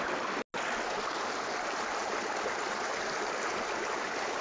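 Shallow rocky stream: steady flowing water over stones and boulders. It cuts out for a split second about two-thirds of a second in.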